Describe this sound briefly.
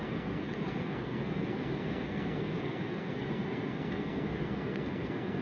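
Steady in-cabin noise of an Embraer E190 in flight: the even rush of the CF34 turbofan engines and the airflow past the fuselage, heard from a seat by the wing.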